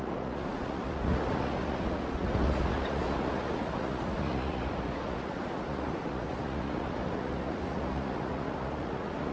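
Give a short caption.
Steady rushing of fast, high river rapids.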